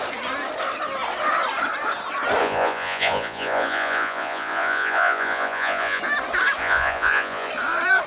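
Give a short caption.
A flock of chickens clucking continuously, many birds calling over one another as they crowd together to feed on a treat.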